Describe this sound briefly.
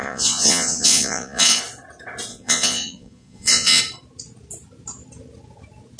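Spoon and cutlery clinking and scraping on ceramic plates at a meal, in a run of separate short clinks and knocks.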